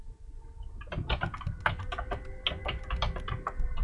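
Computer keyboard typing: a quick run of keystrokes starting about a second in, as a terminal command is typed.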